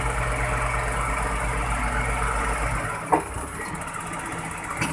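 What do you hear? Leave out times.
Hooklift truck's diesel engine and hydraulics running under load as the hook arm lowers a steel roll-off container onto the bed.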